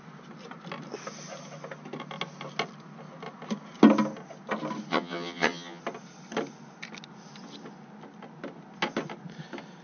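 Plastic wiring connectors of an LED tail light being handled and pushed together onto the Jeep's harness plug: scattered sharp plastic clicks and light rattling, the loudest click a little under four seconds in.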